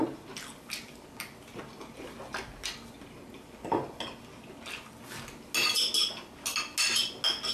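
Metal fork clinking and scraping against a plate, with scattered light taps at first and a quicker run of sharper clinks in the last couple of seconds.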